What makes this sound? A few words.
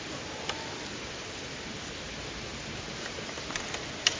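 rooster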